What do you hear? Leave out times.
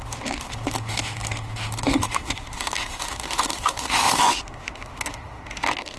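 Irregular clicks, knocks and rustling on a GoPro's housing as it hangs from a bunch of helium balloons, with the balloons and tether bumping and rubbing against the case.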